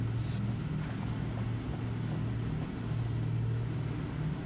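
A ship's machinery hums low and steady with a faint rushing hiss over it, swelling and easing slightly. There is a faint tick near the start and another near the end.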